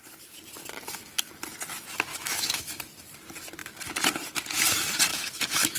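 Paperboard Happy Meal toy box being opened by hand: irregular crinkling, tearing and scraping of card and paper as the flaps are pulled back and the insert slid out, busiest about four to five and a half seconds in.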